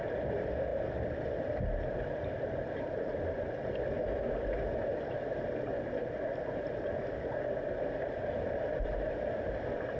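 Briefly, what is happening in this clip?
Steady muffled underwater noise of a swimming pool, heard through a submerged camera's housing, with a few sharp clicks and knocks.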